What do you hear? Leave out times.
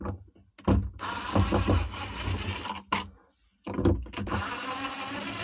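Ryobi 18V cordless impact driver backing out screws from a battery switch mount: a few short clicks.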